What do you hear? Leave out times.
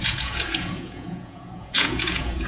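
Plastic wrapper of a Pokémon card pack crinkling and crackling in the hands as it is opened.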